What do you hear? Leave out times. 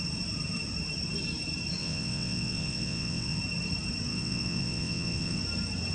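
Steady high-pitched insect drone that holds one pitch without a break, over a low background rumble.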